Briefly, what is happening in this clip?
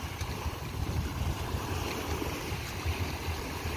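Small waves breaking and washing up a sandy shore in foaming surf, a steady rushing wash, with a fluctuating low rumble of wind on the microphone.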